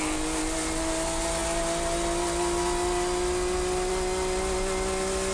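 Nissan Skyline R32 GT-R Group A race car's RB26DETT twin-turbo straight-six at full throttle, pulling hard through one long gear with its pitch rising slowly and steadily.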